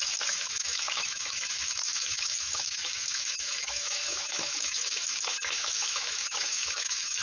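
Strips of bacon sizzling in a frying pan: a steady high hiss with frequent small pops and crackles, starting suddenly a moment in.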